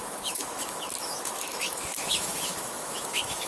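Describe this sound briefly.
Small songbirds at a seed feeder: scattered short, sharp chip calls throughout, with a few soft low thumps, over a steady background hiss.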